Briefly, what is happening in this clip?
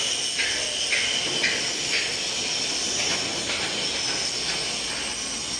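Steel-fabrication shop noise.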